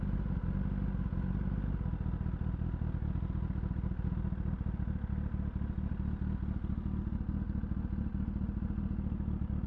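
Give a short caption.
Kawasaki ZX-10R's inline-four engine running.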